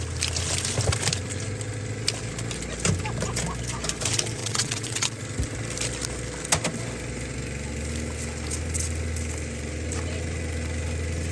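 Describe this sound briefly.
A motor running steadily with a low hum, with scattered sharp clicks and knocks over it.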